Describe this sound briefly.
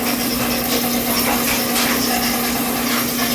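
Kielbasa sizzling in a covered electric skillet, a steady hiss with many small crackles and pops, over a steady low hum.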